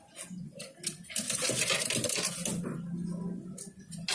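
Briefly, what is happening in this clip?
Irregular light clattering and knocking on a wooden hutch's bamboo-slat floor as a rabbit shifts about on it and is handled.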